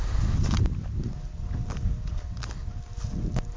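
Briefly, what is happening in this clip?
Footsteps and rustling through dry grass and brushy thicket, with rough, rumbling noise on the microphone and many small crackles of twigs.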